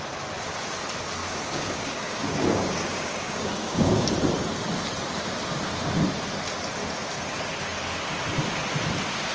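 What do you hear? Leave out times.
Heavy rain pouring steadily.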